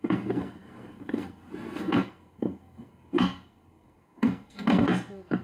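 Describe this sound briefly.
Food scraps being dropped and pressed into the bucket of a countertop food-waste composter: a long run of irregular thunks and knocks. A faint steady hum lies underneath.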